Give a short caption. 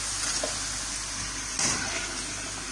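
Battered baby corn deep-frying in hot oil in a steel kadai, a steady sizzle as the pieces reach golden brown. A few light metal clinks from a steel slotted spoon.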